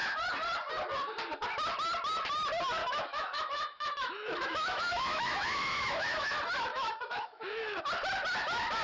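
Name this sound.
laughter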